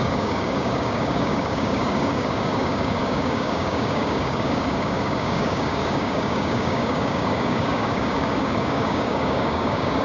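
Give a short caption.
Steady roar of ocean surf breaking at the river mouth, an even wash of noise with no separate events.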